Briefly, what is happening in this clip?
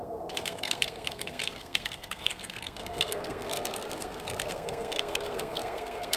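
Fast typing on a computer keyboard.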